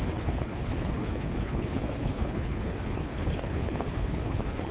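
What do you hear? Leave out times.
Steady low wind rumble on the microphone of an action camera on a moving car, mixed with road and traffic noise.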